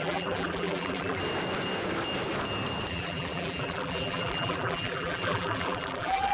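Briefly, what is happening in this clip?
Running steam train on a film soundtrack played through a hall's speakers: a steady rhythmic clatter of wheels on rail joints over a noisy rumble.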